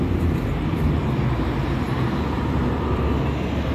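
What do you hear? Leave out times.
CTA city buses driving past on a downtown street, their diesel-hybrid engines giving a steady low rumble among the traffic.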